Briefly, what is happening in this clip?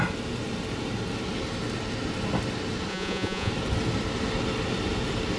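Philips XXL air fryer running with a steady fan whir and hum.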